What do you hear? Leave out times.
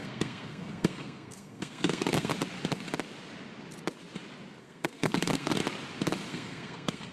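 Fireworks finale: mortar-fired aerial shells bursting in rapid volleys of overlapping bangs and crackle.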